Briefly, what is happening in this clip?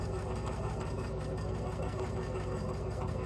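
Milling machine spindle running steadily with a large twist drill, drilling out the old bolts in a cast iron exhaust manifold flange.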